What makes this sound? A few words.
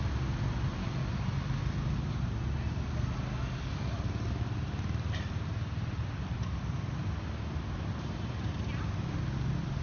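car engine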